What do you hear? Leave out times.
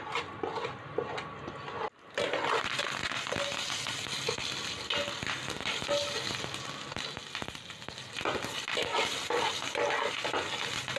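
Mustard seeds, asafoetida and curry leaves sizzling and crackling in hot oil in a pan while a spatula stirs them: a tempering being fried till golden.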